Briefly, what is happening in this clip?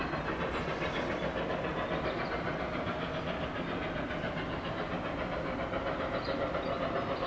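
Steam locomotive running.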